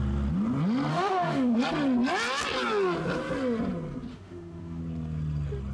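Ferrari F430 Spider's V8 through an aftermarket Kline exhaust, idling, then revved in a quick series of blips, the pitch rising and falling several times, before it drops back to idle as the car rolls away.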